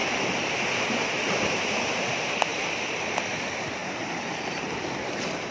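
Steady wash of sea surf, with two short faint clicks near the middle.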